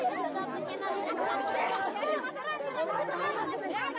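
Many people talking at once: a steady hubbub of overlapping voices from a group gathered close together.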